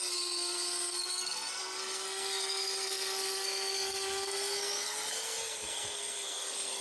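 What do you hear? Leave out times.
Plunge router on a circle-cutting jig, routing a circular hole in a wooden speaker box: a steady motor whine whose pitch sags and recovers several times as the bit is pushed around the cut.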